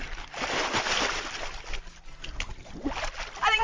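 A person flipping backward into a swimming pool: a large splash and churning water for about two seconds, then the water settling. Her voice comes back near the end.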